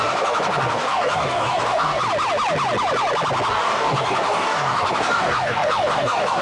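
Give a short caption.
Stacked horn-loudspeaker sound-system boxes blaring a siren-like effect at very high volume.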